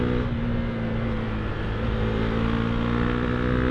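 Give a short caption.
Husqvarna Svartpilen 401's single-cylinder engine pulling hard while riding. Its pitch climbs several times, each climb ending in a sudden drop at a gear change or a slower fall as the throttle closes.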